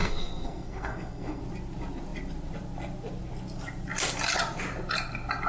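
Chewing a mouthful, then about four seconds in a short, noisy slurp through a plastic straw from a tumbler, followed by a few smaller sipping sounds.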